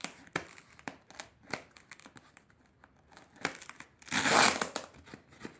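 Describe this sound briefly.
Scissors cutting through packing tape and foam wrap on a parcel: a string of small snips and clicks.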